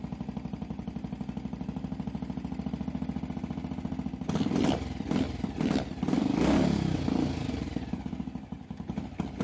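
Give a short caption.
A 1962 Triumph Tiger Cub's small single-cylinder four-stroke engine, just started, idling with a steady rapid beat through a stainless exhaust with only a tiny muffler.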